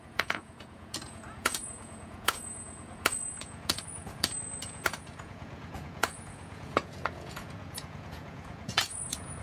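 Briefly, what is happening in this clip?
Hammer blows on a red-hot iron ring lying on a steel anvil while it is forged into a door-knob ring.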